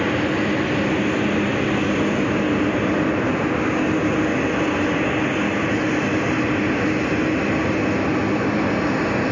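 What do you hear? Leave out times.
Jet noise from an Embraer Praetor 600 business jet's twin Honeywell HTF7500E turbofans, heard from the ground as the jet flies a display. It is a steady, even rushing sound with a faint low hum, holding its level throughout.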